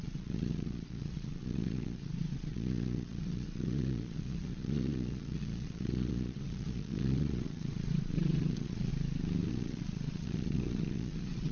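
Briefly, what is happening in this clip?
Domestic cat purring continuously, low and muffled, with a steady pulsing rhythm.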